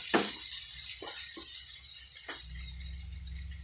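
Vegetables sizzling in a nonstick frying pan, with a wooden spatula knocking and scraping against the pan four times in the first two and a half seconds as they are stirred. A low steady hum starts after the stirring stops.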